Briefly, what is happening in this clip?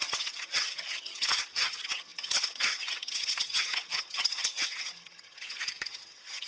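Blue slime being squeezed and kneaded by hand, making rapid crackling and popping clicks.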